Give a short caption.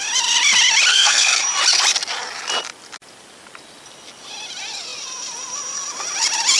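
Electric motor and gear drivetrain of an Axial Exo Terra radio-controlled buggy whining, the pitch rising and falling with the throttle as it climbs.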